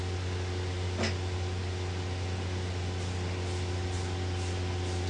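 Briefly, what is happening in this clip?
Steady motor hum of a kitchen appliance or fan, with a few sharp clicks of the wooden spatula knocking the metal pan.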